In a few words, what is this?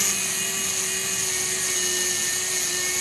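angle grinder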